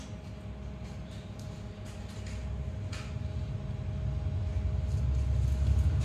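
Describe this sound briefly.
A few sharp clicks and knocks from the aluminium window frame and hand tools being handled.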